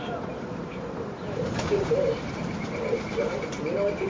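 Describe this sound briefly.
Eurasian collared doves cooing: low, soft notes repeated in short phrases.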